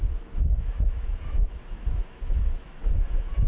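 Low, uneven rumble of air buffeting the microphone, surging and fading several times a second.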